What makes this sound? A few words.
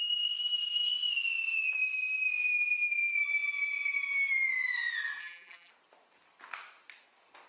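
whistle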